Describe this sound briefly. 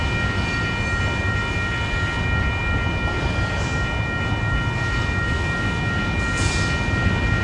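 Union Pacific freight train of covered hopper cars rolling past, wheels running on the rails with a steady rumble.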